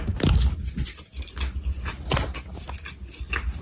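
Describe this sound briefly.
A person chewing a mouthful of chow mein noodles close to the microphone, with wet mouth sounds and a few sharp clicks.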